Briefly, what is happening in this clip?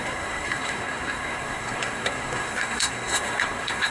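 A few faint clicks and taps of printed circuit boards being slotted together by hand.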